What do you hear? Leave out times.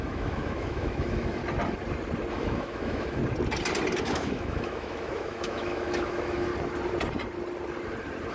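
Oliver 1655 tractor engine running steadily while it drives the grain auger, with the sound shifting as the microphone moves around the machine. A few sharp knocks come through.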